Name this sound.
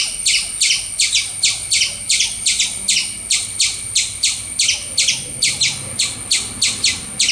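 animal call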